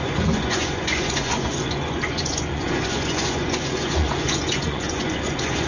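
Bathroom sink tap running steadily while rinsing after a shaving pass, with a few brief splashes.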